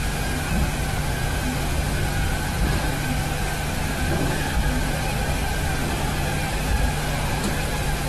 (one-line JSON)
{"title": "Lake View, Sinazongwe, Zambia - sounds in my room after dark...", "date": "2016-08-16 19:17:00", "description": "...closed doors and windows are not something I consider appealing… even though the result may be - not only acoustically, a bit worrying…. first, you'll mainly hear the alarmingly high-pitch sounds of insects... then motor sounds from the rigs on the lake begin mixing in…", "latitude": "-17.26", "longitude": "27.48", "altitude": "498", "timezone": "GMT+1"}